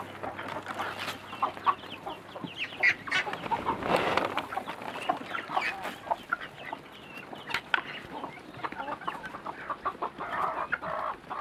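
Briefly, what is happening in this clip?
Chickens clucking while a flock of chickens and ducks feeds, over a dense run of short ticks as bills pick grain off the ground.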